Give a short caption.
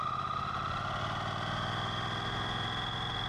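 Yamaha TDM 850 (4TX) parallel-twin motorcycle engine running on the move, heard from low on the bike with wind and road rush. The engine note sinks slowly as the bike slows, climbs again as it pulls away and holds steady.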